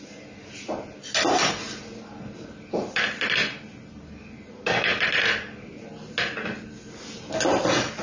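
Metal spatula scraping and clinking against a bowl as cream is scooped out and spread onto a cake. There are about five separate scrapes, the loudest about a second in.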